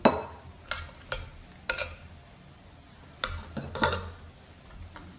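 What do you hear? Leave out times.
Metal tongs clicking and clinking against a stainless steel skillet and a ceramic plate as sauced chicken wings are lifted out and set down: a run of sharp clicks in two groups.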